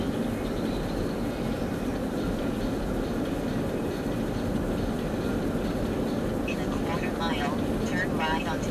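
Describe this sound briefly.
Steady road and engine drone inside a moving Honda car's cabin, even throughout as it cruises along a city street.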